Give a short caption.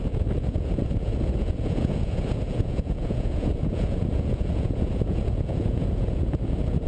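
Touring motorcycle cruising steadily at road speed: a constant low rumble of engine and wind rushing over the camera's microphone.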